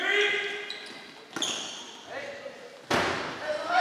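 Kin-ball players shouting in a reverberant sports hall, with a sharp smack about one and a half seconds in and a louder hit on the giant ball just after three seconds.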